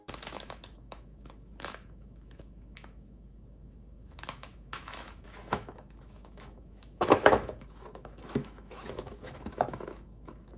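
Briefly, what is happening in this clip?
Groceries being unpacked from a delivery box: plastic packaging crinkling and rustling, with small knocks as items are set down on a wooden table.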